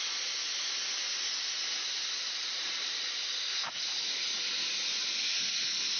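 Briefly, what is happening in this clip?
Handheld plasma cutter cutting through steel: a loud steady hiss of air and arc.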